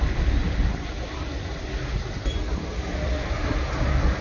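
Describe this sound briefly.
Street traffic: vehicle engines running and passing.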